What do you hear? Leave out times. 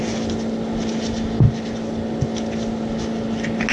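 Scattered sharp clicks and light knocks of hand tools against the metal burner and blower assembly of a Munchkin boiler, over a steady low hum.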